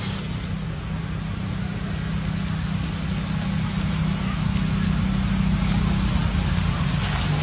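A steady low hum like a distant motor running, with an even faint hiss above it and only a few light rustles.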